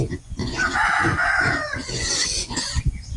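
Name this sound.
rooster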